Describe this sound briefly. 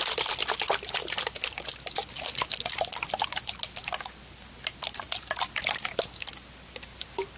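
A small plastic soy-sauce pump spray bottle filled with water, sprayed quickly again and again: sharp pump clicks, each with a short hiss of mist.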